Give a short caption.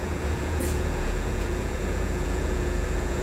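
Cabin noise on the upper deck of a Wright Electroliner battery-electric double-decker bus under way: a steady low rumble with a constant hum, and a few light rattles and clicks scattered through it.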